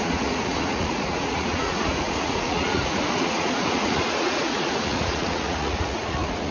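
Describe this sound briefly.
Sea surf breaking and foaming water washing through the shallows, a steady rush.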